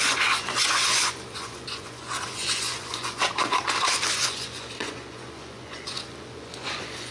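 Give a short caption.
Shag carpet being handled and worked by hand for a patch repair: rustling, rubbing and scraping of the pile and backing, with snips and clicks, coming in short bursts with pauses.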